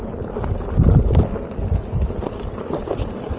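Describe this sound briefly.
Electric unicycle rolling over a loose, stony dirt track.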